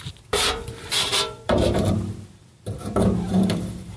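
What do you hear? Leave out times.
Channel-lock pliers twisting a corroded brass end cap off a swamp-cooler float valve. A few scattered clicks.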